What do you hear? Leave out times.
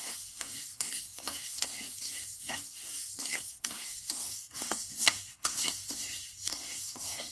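A wooden spatula stirs and scrapes raw glutinous rice around a dry wok over low heat. The grains make a continuous rasping rustle against the metal, broken up by repeated stirring strokes.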